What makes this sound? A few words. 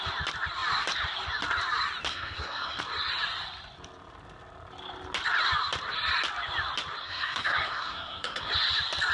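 toy lightsaber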